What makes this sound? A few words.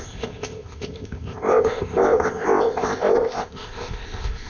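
dog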